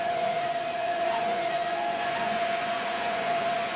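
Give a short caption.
Electric chain hoist motor running steadily with an even whine as it lifts a heavy load.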